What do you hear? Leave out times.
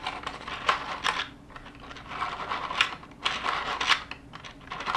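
3D-printed plastic vault-door bolt mechanism worked by hand: the central cog is turned back and forth so the bolts slide out and in. A few light clicks come first.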